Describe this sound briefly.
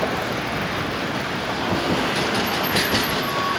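Steady city traffic noise along a busy road.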